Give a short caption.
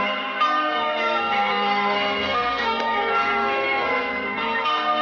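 Church bells rung in changes: a steady, unbroken peal of overlapping bell strokes.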